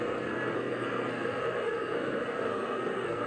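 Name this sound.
airplane engine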